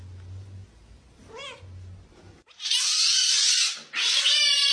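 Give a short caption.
A cat screeching and yowling.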